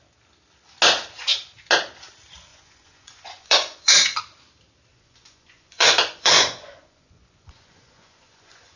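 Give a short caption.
A steel spatula scraping and tossing water spinach around a stainless steel wok during stir-frying.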